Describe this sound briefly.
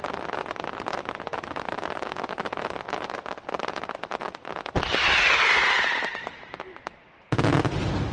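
Fireworks finale: dense, rapid crackling and popping of many shells bursting at once.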